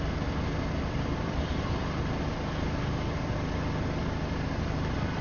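Volkswagen Golf 6 2.0 TDI diesel engine idling steadily, heard as an even low hum from inside the cabin.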